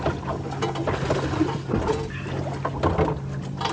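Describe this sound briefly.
Boat engine idling with a steady low hum, over scattered light clicks and taps of a knife and raw fish being handled on a plastic cutting board.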